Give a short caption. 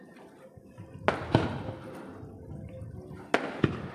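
Aerial fireworks shells going off overhead.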